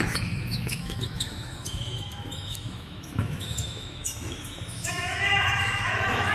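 Futsal ball being kicked and bouncing on an indoor court: scattered sharp knocks, with voices calling out from about two-thirds of the way in.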